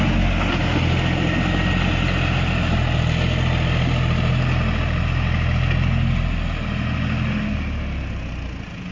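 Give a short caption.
Farm tractor's diesel engine running steadily as it pushes and levels soil with a front dozer blade.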